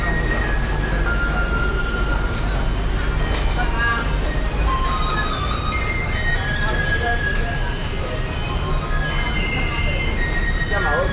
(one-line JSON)
{"title": "Sec., Taiwan Blvd., Shalu Dist. - At the corner of the road", "date": "2017-02-27 09:52:00", "description": "Firecrackers and fireworks, Traffic sound", "latitude": "24.24", "longitude": "120.56", "altitude": "14", "timezone": "Asia/Taipei"}